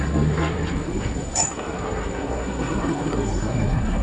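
Auto-rickshaw engine running with a steady low rumble as the tuk tuk rolls along, with one brief sharp metallic clink about one and a half seconds in.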